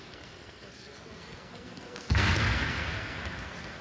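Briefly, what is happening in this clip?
Heavy thuds of wrestlers' bodies hitting the training mats, about seven in all, each a sudden slam that echoes round a large hall. Voices murmur throughout.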